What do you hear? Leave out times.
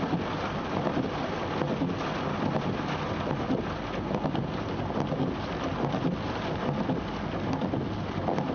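Heavy rain drumming on a moving car's roof and windscreen, heard from inside the cabin: a loud, dense, steady patter that does not let up.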